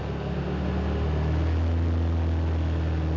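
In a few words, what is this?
UTV engine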